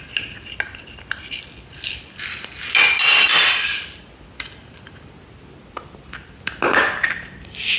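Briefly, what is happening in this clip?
Small hard plastic toy cases handled and clicked open, with beads and sprinkles shaken and tipped out of them: a run of separate rattling, clinking bursts with sharp clicks between them.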